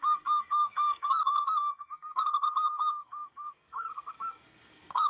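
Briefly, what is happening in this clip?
Zebra dove cooing.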